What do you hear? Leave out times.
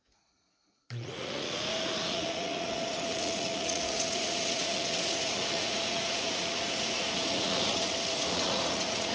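A few light handling clicks.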